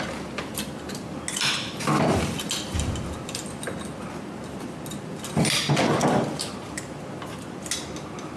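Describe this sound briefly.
Metal parts of an oil burner's nozzle assembly clinking and knocking against the burner body as they are handled. The sound comes in about five short bursts of clatter.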